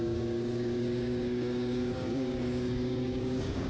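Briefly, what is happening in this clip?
Vintage single-cylinder two-stroke ATV engines of a Yamaha Blaster and a Kawasaki Tecate 4 at full throttle in a drag race. The engine pitch climbs and drops back at each upshift, over and over.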